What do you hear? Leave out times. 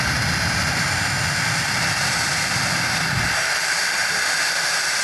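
Jet engine of a jet-powered show vehicle running loud with its afterburner flames lit: a continuous rushing blast.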